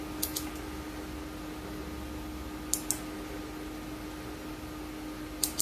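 Small hand-held switch clicking: three quick double clicks, about two and a half seconds apart, as it is worked to trigger the turn-signal input of an Arduino LED controller.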